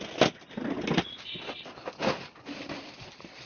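Large cardboard treadmill carton being handled and opened: several sharp knocks and thumps, the loudest just under half a second in, with crackling and scraping of cardboard and packing between them.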